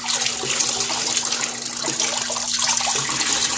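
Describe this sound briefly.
Water streaming and splashing into a stainless steel sink as a rolled-up mesh bag of wet alpaca fleece is squeezed out by hand.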